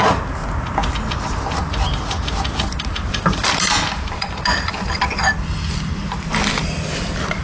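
Hand screwdriver backing small screws out of a metal drill plate on a transmission valve body, with light metal clicks and clinks as the plate is lifted off and set down; the clicks come scattered, a few bunched together about halfway through.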